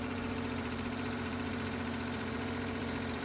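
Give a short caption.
Weinig Unimat Star 1000 moulder's powered beam adjustment running steadily as the beam is lowered.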